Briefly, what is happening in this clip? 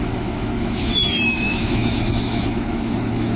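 Meitetsu 6800 series and 6000 series electric train starting off from a station.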